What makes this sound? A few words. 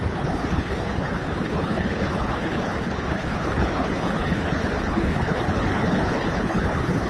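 floodwater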